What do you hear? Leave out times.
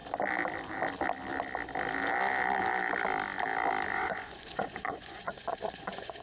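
Underwater sound.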